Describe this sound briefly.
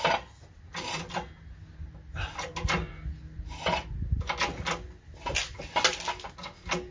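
Irregular metal clanks, clicks and scrapes as a floor jack is worked and a steel jack stand is set and adjusted under a car.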